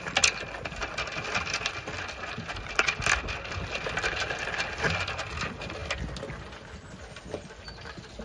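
Zwartbles sheep crunching feed pellets at a metal trough: a dense, irregular run of crunches and clicks that grows fainter in the last few seconds.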